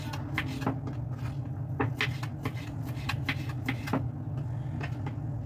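A small kitchen knife slicing fried tofu puffs on a wooden cutting board: irregular knocks of the blade against the board, a few a second, the loudest about two seconds in, over a steady low hum.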